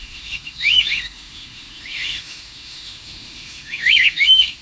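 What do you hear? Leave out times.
Cockatiels chirping.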